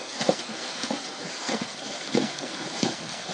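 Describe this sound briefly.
Friesian horses splashing in a shallow stream.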